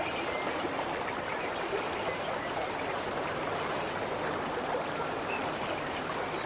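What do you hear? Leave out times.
River water flowing over a shallow, rocky riffle: a steady, even rush of moving water.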